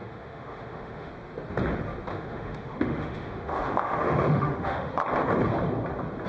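Bowling alley sounds: sharp thuds of bowling balls, the rumble of balls rolling down wooden lanes, and a denser clatter of pins being struck in the middle of the clip.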